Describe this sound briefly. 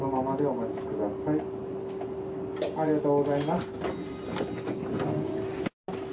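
Bits of a bus driver's voice over a steady hum inside a city bus.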